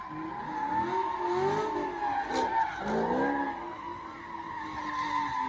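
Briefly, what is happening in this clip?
Car doing doughnuts: tyres squealing in a long, wavering screech while the engine revs rise and fall.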